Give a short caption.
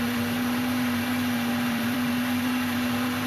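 A few knocks and clicks of handling.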